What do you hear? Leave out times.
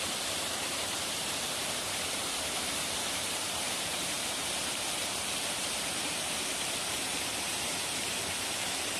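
Waterfall and small cascades running over boulders: a steady, even rush of falling water, with no change throughout.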